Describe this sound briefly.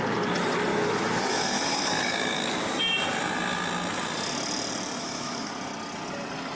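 Street traffic with auto-rickshaws and motorbikes running past.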